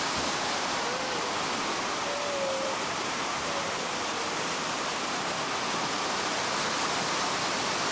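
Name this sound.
waterfall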